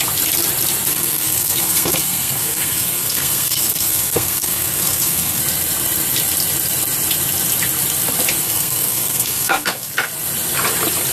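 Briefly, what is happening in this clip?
Kitchen faucet running steadily into a sink as Dungeness crab pieces are rinsed under it. A few short knocks of crab shell against the sink are heard.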